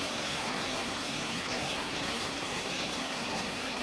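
Steady din of a commercial kitchen: gas wok burners and extractor hoods running, with food sizzling in a wok.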